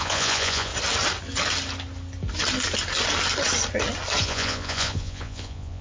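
Plastic mailer bag rustling and crinkling in irregular bursts as skeins of yarn are pulled out of it.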